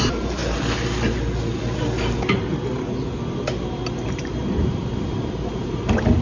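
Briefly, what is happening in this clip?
Drinks being made at a café counter: liquid poured into a glass, over a steady low hum.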